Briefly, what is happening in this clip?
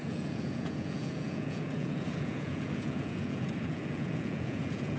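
Truck driving on a wet motorway.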